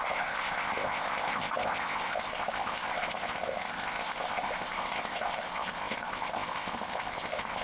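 Swimming pool water trickling and lapping steadily, full of small splashes. A faint high triple chirp repeats about every two and a half seconds.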